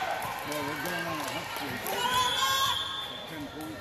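Players and spectators calling out and shouting in a gymnasium during a volleyball rally, with a few sharp knocks of the ball being played.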